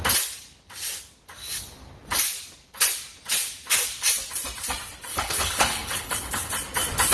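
1914 Holt 45 hp combine engine firing as it starts: sharp, hissy exhaust puffs, slow and uneven at first, coming faster and more regular until they run at about four a second as the engine catches.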